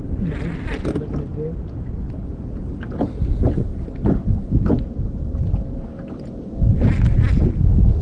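Wind rumbling on the microphone, with scattered light knocks and clicks from a baitcasting rod and reel being handled in an aluminium boat. The wind rumble gets much stronger about six and a half seconds in.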